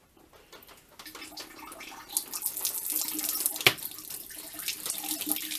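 Water from a PEX rainwater line running out of a twisted-open SharkBite fitting into a sink basin. It starts as a faint trickle about a second in, swells over the next two seconds into a steady splashing stream, and there is one sharp click near the four-second mark.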